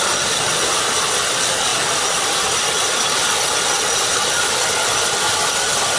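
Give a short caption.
Large horizontal band sawmill running and cutting lengthwise through a squared timber: a steady, even saw-and-motor noise with no breaks or pauses.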